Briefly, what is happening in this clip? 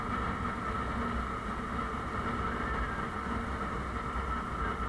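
Honda Bros motorcycle's single-cylinder engine running steadily while riding at moderate speed.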